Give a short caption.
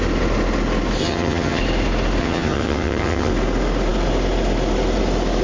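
Tecnoma Laser self-propelled sprayer's engine running steadily while its hydraulic suspension raises the machine to a higher ground clearance.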